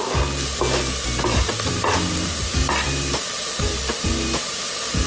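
Ground beef frying and sizzling in a stainless steel pot as diced carrots are scraped in from a wooden chopping board, with about eight sharp taps and clicks spread through the sizzle.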